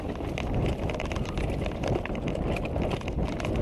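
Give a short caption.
Orbea mountain bike descending fast on a dry, leaf-covered, rocky trail: a steady rush of tyres through leaf litter and dirt, with constant clattering and rattling from the bike over roots and rocks.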